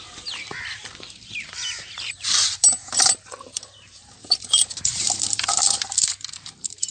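A buffalo's iron tether chain rattling and clinking in several bursts as it is unhooked from a wooden stake in the ground.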